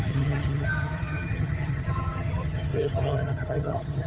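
Low, steady rumble of motorcycle engines idling and passing traffic, with voices chattering in the background about a second in and again near the end.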